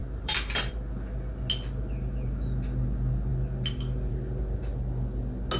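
A few light, scattered clicks and taps as a small glass spice jar is opened and a metal measuring spoon scoops and taps, the sharpest click near the end, over a steady low hum.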